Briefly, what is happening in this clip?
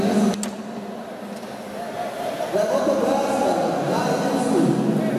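Voices of onlookers chattering in a large echoing hall.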